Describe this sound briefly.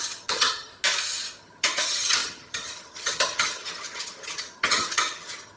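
Metal baking tray being greased by hand with butter.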